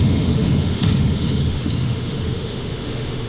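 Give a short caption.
Low steady background rumble and hum, with a faint steady tone above it.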